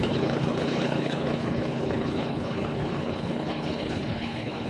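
ATV (four-wheeler) engine running steadily under way, an even low hum with no change in pitch.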